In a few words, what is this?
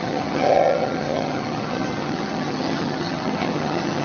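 kiddie train ride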